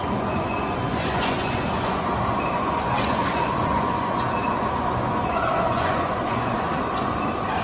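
A vertical lathe cutting a large steel gear blank: steady machine noise with a thin whine from the cut, and scattered sharp clicks as metal chips fall.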